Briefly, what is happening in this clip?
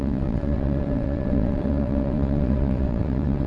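Sydney Trains electric suburban train running at speed, heard from inside the carriage.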